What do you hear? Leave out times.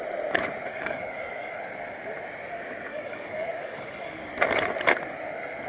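Riding noise picked up by a bike-mounted action camera.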